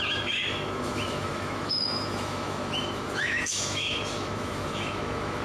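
Cockatiels chirping: a run of short, upward-bending chirps and whistles, one high whistle about one and a half seconds in, the loudest cluster a little past halfway, over a steady background hiss.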